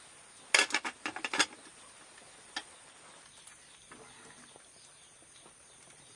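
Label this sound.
rooster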